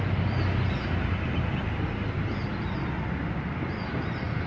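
Steady outdoor background rumble and hiss, with a constant thin high whine and faint high chirps of small birds now and then.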